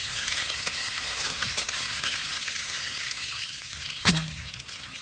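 Breaded smallmouth bass fillets sizzling in a pan of hot olive oil and butter: a steady hiss with small pops that slowly fades. One sharp knock about three and a half seconds in.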